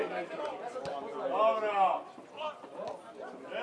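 Men's voices calling out, the loudest call about one and a half seconds in, with a quieter lull near the end.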